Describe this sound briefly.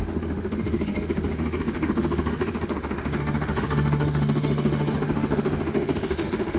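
LMS Jubilee class 4-6-0 No. 45596 Bahamas, a three-cylinder steam locomotive with a double chimney, working a train with a rapid, continuous run of exhaust beats.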